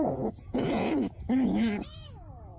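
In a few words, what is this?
cat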